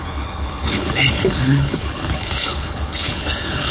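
Girls shrieking and yelling in several short high-pitched bursts, heard from inside a car. There is a sharp click about one and a half seconds in.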